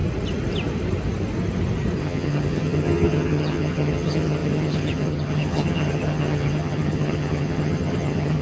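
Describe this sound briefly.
Distant Airbus A320-214's CFM56 jet engines running at low taxi thrust: a steady low rumble.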